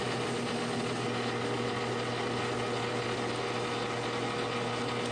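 Small metal lathe running at a steady speed, its motor and spindle giving an even hum.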